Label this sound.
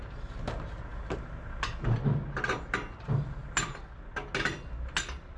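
wheel wrench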